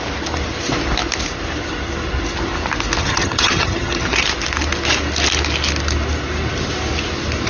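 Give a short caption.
Fresh taro and banana leaves crinkling and rustling as they are folded by hand into a parcel.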